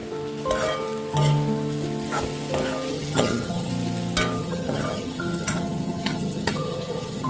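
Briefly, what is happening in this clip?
Metal spatula stirring vegetable strips frying in oil in a metal wok.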